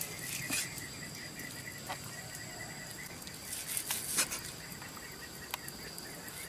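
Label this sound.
rooster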